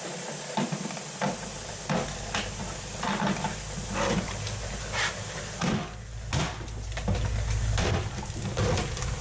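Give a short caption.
A coffee maker being smashed apart with a rapid series of hard blows.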